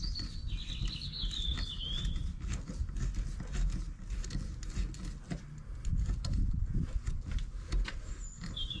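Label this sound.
bird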